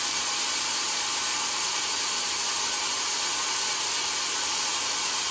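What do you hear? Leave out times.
Large band sawmill running steadily with its blade turning free between cuts, a constant machine hum and hiss.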